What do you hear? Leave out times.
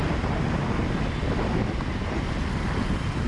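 Steady low rush of wind and road noise from a motorcycle riding through traffic.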